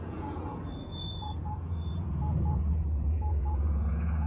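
Traffic passing through an intersection: a low steady rumble of a bus and cars driving by. Over it, a crosswalk push-button locator tone beeps about once a second, with a brief high squeal about a second in.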